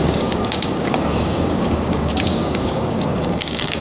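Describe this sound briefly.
Crispy skin of a deep-fried pork leg (crispy pata) crackling as it is pulled apart by hand, in short clusters of sharp crackles over a steady background noise.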